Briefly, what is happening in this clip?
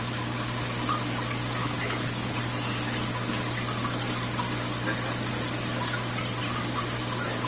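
Reef aquarium's circulation running: water trickling and pouring steadily over a constant low hum.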